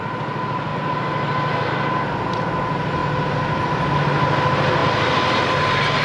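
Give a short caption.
Class 70 GE PowerHaul V16 diesel locomotive passing under power with a steady high whine over its engine note.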